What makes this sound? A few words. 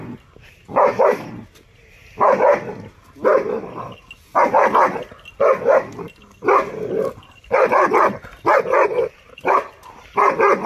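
dog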